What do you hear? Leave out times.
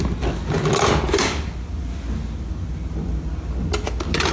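Handling knocks and clatters of a hand mixer in its clear plastic storage case: the case knocks on a wooden tabletop and the loose metal beaters rattle inside as it is lifted and tilted.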